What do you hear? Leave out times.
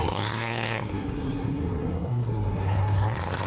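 Off-road race truck engines revving hard and running at high speed on a dirt track, the pitch climbing and dropping again and again as the throttle opens and closes.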